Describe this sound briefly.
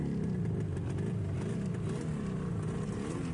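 Low-torque Rajdoot Yamaha RD350's two-stroke parallel-twin engine running on the stand and revved up and down over and over.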